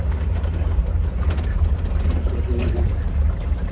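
A pigeon cooing faintly over a steady low rumble.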